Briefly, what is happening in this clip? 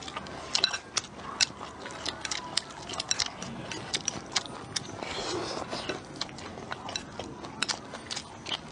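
Close-up eating sounds: chewing and biting of stir-fried dried shrimp and rice, with frequent sharp clicks of chopsticks against a ceramic rice bowl.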